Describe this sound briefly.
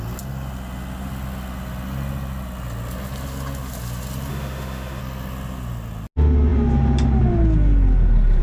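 Kioti RX7320 tractor's diesel engine running under load as the tractor pushes a large brush pile with its front loader, the engine note rising and falling as the throttle and load change.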